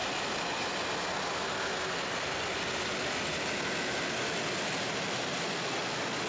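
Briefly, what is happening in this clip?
Freight train hauled by an E6ACT electric locomotive passing close.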